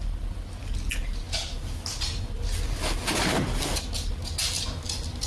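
Shiba Inu's claws clicking and ticking on the wooden floor as it walks about, in scattered short taps, with a louder, brief rustling noise about three seconds in.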